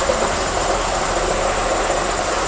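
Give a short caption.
Water rushing steadily through a sewer drain that has a strong current.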